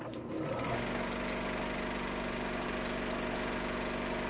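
Film projector running: a click as it starts just after the opening, then a steady mechanical whir with a fast, even clatter.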